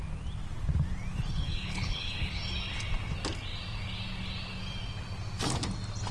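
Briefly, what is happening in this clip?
Several birds singing, with many short repeated chirps, over a steady low hum.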